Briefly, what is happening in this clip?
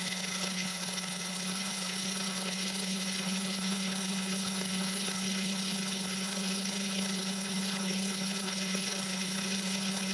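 Pro 21 nitro model engine on 20% nitro fuel being started on the bench.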